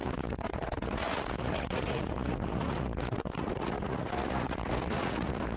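Wind rushing over the microphone, heard on board a wooden roller coaster train with the train rumbling and clattering along the track at speed. A stronger gust comes about one and a half seconds in.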